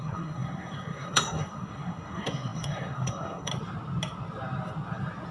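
Table knife and fork clinking against a plate while cutting a pancake: one sharp clink about one and a half seconds in, then a string of lighter clicks.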